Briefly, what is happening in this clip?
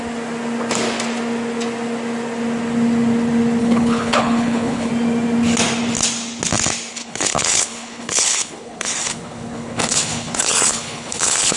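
MIG welder stitch-welding a steel hinge strip to a rusty steel truck bonnet panel.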